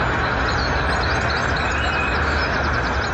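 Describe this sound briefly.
Outdoor garden ambience: birds chirping and singing over a steady rushing background noise.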